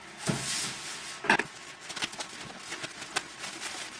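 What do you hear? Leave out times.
Plastic mailer bag and packaging rustling and crinkling as a parcel is cut open with scissors and unwrapped, with many scattered crackles and small knocks from handling.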